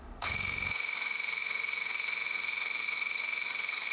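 Chinese cut-pile tufting gun switched on about half a second in and running with a loud, steady, fast mechanical buzz as its needle and scissors drive yarn through the primary cloth.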